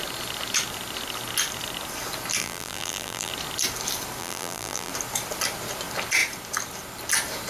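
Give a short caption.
A person chewing and biting into fried chicken McNuggets: scattered short crunches and mouth smacks at irregular intervals, with a faint steady hum under them.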